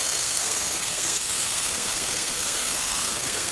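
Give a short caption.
Handheld angle grinder with an abrasive disc grinding rust off the steel blade of an old hoe clamped in a vise: a steady grinding hiss.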